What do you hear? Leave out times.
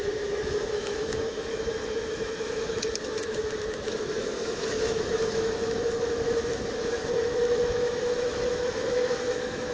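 Bafang BBS02 750 W mid-drive motor whining under power on a mountain bike.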